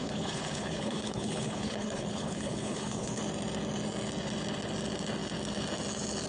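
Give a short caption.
Stick-welding arc of a cellulose pipe rod burning steadily as a hot pass is run over a thinly ground root bead on steel pipe: an even crackle and hiss, over a steady low hum.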